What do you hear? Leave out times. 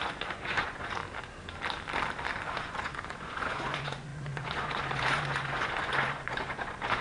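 Plastic Ziploc bags crinkling and rustling as filled bags are handled and slid into a bigger freezer bag.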